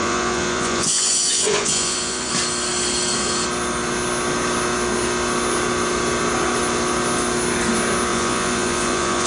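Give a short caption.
Seat assembly carousel and its fixtures at work: a steady machine hum broken by several sharp clicks and clunks and three short spells of high hiss.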